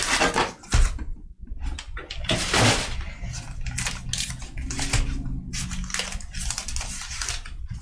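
Sealed trading-card packs rustling and crinkling as they are handled, with a string of short, irregular rustles as the packs are pulled from the box and stacked on a table.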